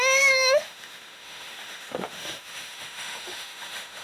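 A toddler's loud, high squeal lasting under a second at the start, followed by crinkling and rustling of clear plastic wrap being pulled off an air fryer.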